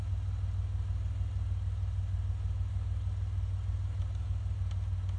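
Car engine idling with a steady low hum, with a faint click or two from the tire inflator's buttons being pressed. The inflator's compressor itself is not yet running.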